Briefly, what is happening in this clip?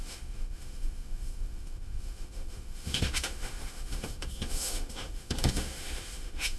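Handling sounds on a cutting mat: fabric being moved, a clear plastic quilting ruler set down and shifted, and yellow tailor's chalk scraping as it marks the fabric. A few light knocks stand out.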